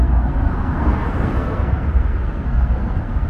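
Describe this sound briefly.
Road traffic on a multi-lane avenue: a steady rush of car engines and tyres, with several cars passing close that swell and fade.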